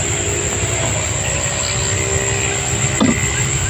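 A steady low rumble with a faint high steady whine above it. One sharp knock about three seconds in is the loudest sound.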